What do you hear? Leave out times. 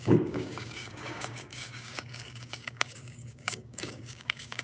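Origami paper being folded and creased by hand: soft rustling and crinkling with small clicks of the paper, over a steady low hum.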